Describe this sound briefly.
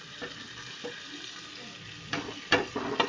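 Steel slotted spoon scraping and clinking against the inside of a pressure cooker while stirring ground spices into onions frying in oil, with a sizzle underneath.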